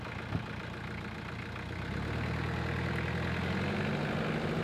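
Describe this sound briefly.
Jeep Cherokee XJ's diesel engine idling steadily.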